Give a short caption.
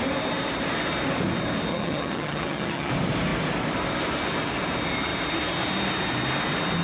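Forging-shop machinery noise during pinion forging.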